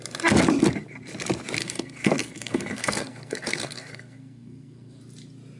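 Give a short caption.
Close handling noise.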